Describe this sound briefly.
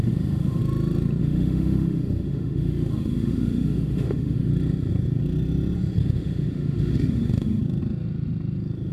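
Engine of a modified riding lawn mower running under throttle close by, its note rising and falling as the mower speeds up and slows while manoeuvring, with a few short knocks.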